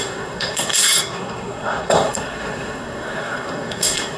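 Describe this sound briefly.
Metal parts and hand tools clinking and knocking as they are handled and set down on a workbench: irregular light clinks with a few louder clanks spread through.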